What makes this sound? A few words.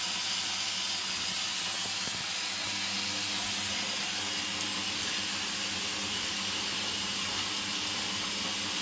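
washing machine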